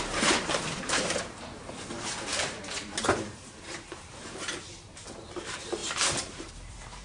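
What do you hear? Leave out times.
Scattered knocks, clicks and rustling of parts and tools being handled on a workbench, with a few sharper knocks spread through it.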